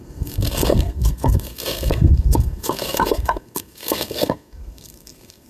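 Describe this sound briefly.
Large kitchen knife chopping walnuts on a wooden cutting board: a quick, irregular run of sharp knocks as the blade hits the board, with the nut pieces crunching.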